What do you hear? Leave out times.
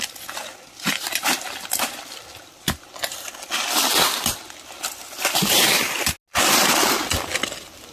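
Irregular sharp chopping and snapping sounds from plant stems being cut by hand.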